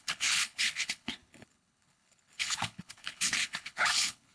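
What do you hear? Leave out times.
Paper pages of a paperback book being riffled and turned by hand.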